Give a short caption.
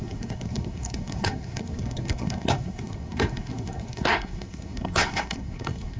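Wood fire burning in a fireplace, crackling with scattered, irregular sharp pops over a low steady background from the flames.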